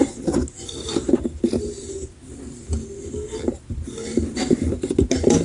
Sound effects > Objects / House appliances
TOYMisc-Samsung Galaxy Smartphone Etch A Sketch, Sketching, Knobs Turning Nicholas Judy TDC
An etch-a-sketch with someone sketching and turning knobs.